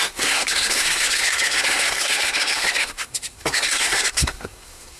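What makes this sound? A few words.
hand plane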